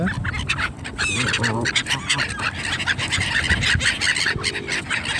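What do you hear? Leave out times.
Canada geese honking close by, among a crowd of black-headed gulls calling.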